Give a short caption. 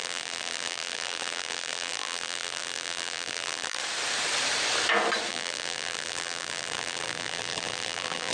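Chicken strips sizzling on a hot steel Blackstone flat-top griddle while two metal spatulas scrape under them and toss them. About a dozen short scrapes come at irregular intervals over the steady sizzle.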